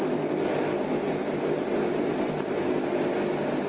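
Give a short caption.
Dash 8-300's Pratt & Whitney PW123 turboprop engines and propellers running at low taxi power, heard inside the cabin: a steady drone with several held tones.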